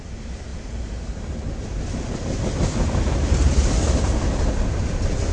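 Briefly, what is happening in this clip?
Freight train of loaded flatcars rolling past close by.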